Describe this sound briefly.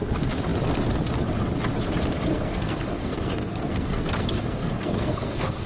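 Golf cart driving fast over a bumpy dirt trail: wind noise on the microphone with frequent rattles and knocks as the cart bounces.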